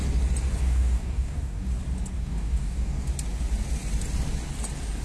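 Low, steady rumble of a car's engine and tyres heard from inside the cabin while driving, with a few faint, scattered light ticks or rattles.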